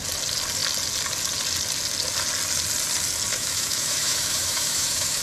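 Floured steak pieces sizzling steadily as they fry in hot oil in a cast iron Dutch oven.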